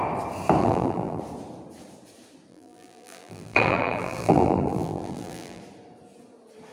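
Interlocking bricks being set onto a dry-stacked wall: two pairs of sharp knocks, the knocks in each pair about three quarters of a second apart, each knock ringing out and dying away over a couple of seconds.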